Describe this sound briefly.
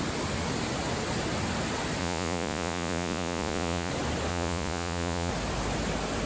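Mountain creek rushing over boulders in small cascades and falls: a steady rush of white water.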